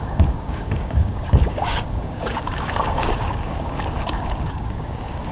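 Hooked catfish splashing at the water's surface beside a boat, with two sharp knocks about half a second and nearly one and a half seconds in, the second the loudest.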